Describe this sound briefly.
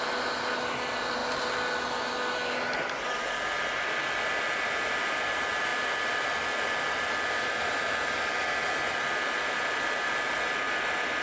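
Electric heat gun blowing hot air steadily, used to soften araldite glue under brass inlay.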